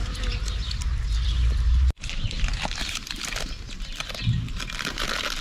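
Egg frying in oil in a pan over a wood fire, a hiss of sizzling with small crackles over a low rumble of wind on the microphone; about two seconds in it cuts off, and crinkling and light crunching follow as a plastic packet is handled.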